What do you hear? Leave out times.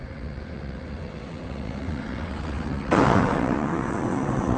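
Low street ambience.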